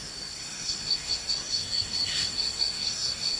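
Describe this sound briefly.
Insects calling.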